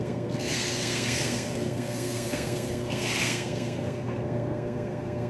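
Steady hum of running laundry machines, with three short rustling, hissing sounds from about a half to three and a half seconds in.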